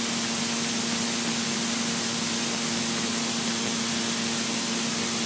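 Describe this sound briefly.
Steady cabin noise of a Robin DR400 light aircraft in cruise: an even hiss with a constant engine-and-propeller hum beneath it.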